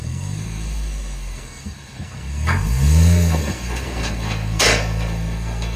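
Engine of a small light flatbed truck pulling away and driving off, revving up and back down twice, the second rev the loudest, then settling to a steady run. A single sharp knock sounds about five seconds in.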